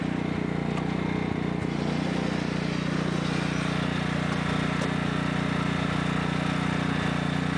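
Kohler 14 hp OHV engine of a 1993 Sears Craftsman lawn tractor running steadily while the rear tire spins on ice and frozen hail.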